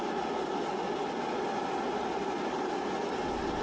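Steady, even drone of the small motor-driven airbrush painting setup running, with a rush of air and no change in pitch.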